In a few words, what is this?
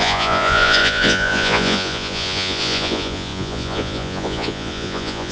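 body camera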